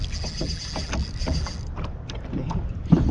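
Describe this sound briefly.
Fishing kayak on open water.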